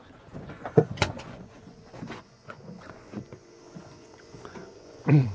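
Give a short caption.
Valtra tractor cab.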